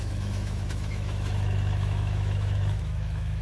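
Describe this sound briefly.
Heavy diesel engine of earthmoving equipment running steadily at a low, even pitch. Three short knocks come through over it.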